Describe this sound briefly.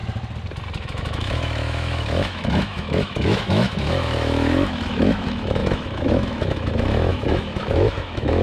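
Two-stroke enduro dirt bike engine running under changing throttle.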